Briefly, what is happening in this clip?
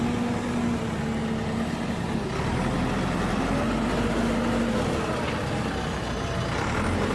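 JCB 3DX backhoe loader's diesel engine running steadily while the backhoe arm and bucket are worked, with several sharp clanks.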